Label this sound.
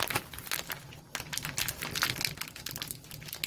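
packaging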